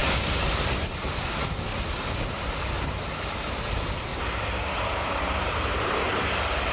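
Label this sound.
aircraft engine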